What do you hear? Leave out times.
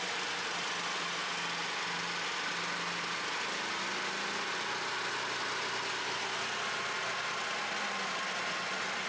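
Homemade snowmobile's Lifan 20 hp engine running steadily under throttle as the machine drives through deep snow, heard from the driver's seat. The engine note shifts slightly up and down now and then.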